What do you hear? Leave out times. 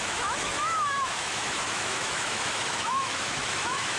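Shallow water rushing steadily down a sandstone rock slide, a continuous wash of noise.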